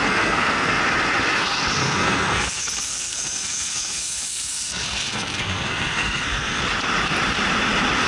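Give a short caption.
Wind rushing over a camera mounted outside a car driving at speed, mixed with tyre and road noise.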